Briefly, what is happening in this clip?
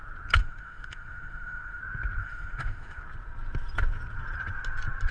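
Ice axes striking brittle, cold waterfall ice: irregular sharp chops and knocks as the picks are swung in, over a steady hiss.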